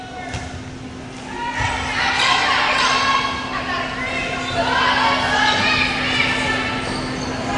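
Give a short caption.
Volleyball rally in a school gym: players and spectators calling out and cheering through the point.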